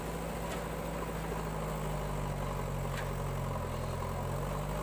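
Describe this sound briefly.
Diesel engines of a JCB backhoe loader and a farm tractor running. The engine note dips in pitch briefly several times as the backhoe's arm digs under load.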